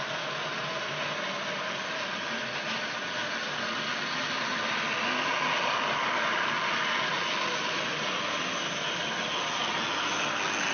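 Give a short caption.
OO gauge model train running on its track.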